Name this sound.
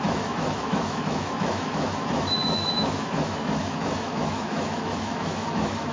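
treadmill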